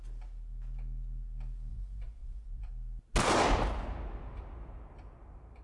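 A clock ticking steadily over a low drone, then a single loud gunshot about three seconds in that rings out and dies away over the next two seconds.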